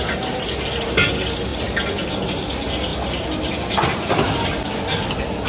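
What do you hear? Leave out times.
Water running steadily from a tap into a container at a wok station, with scattered clinks of bowls and utensils.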